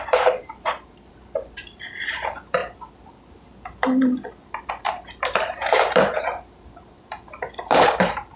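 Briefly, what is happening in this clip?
Scissors cutting the tape on a cardboard toy box while the box is handled: scattered short snips, scrapes and rustles with pauses between them.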